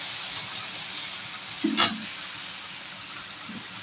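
Hot oil sizzling in a kadhai as soaked, drained poha is tipped in from a mesh strainer, the hiss slowly dying down. A single sharp knock comes about two seconds in.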